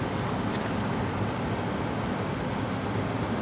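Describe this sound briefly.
Steady rushing cabin noise inside a Boeing 757 airliner: an even hiss of air and aircraft systems, unchanging throughout.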